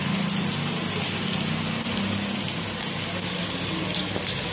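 Stuffed bell peppers shallow-frying in a little oil in a kadhai on low heat: a steady, gentle sizzle with small crackles.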